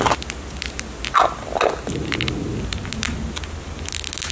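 Handling noise from a cardboard box and small plastic figure pieces: scattered light clicks, taps and scrapes, with a brief quick rattle of ticks about four seconds in.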